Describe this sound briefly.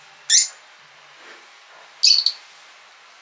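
Blue masked lovebirds giving short, sharp, high-pitched chirps.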